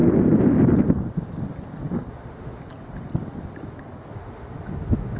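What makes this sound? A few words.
wind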